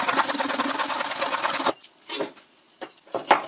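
Fine-toothed hand saw rasping through a small wooden block for about two seconds, then stopping, followed by a few light wooden knocks as the cut pieces are set down.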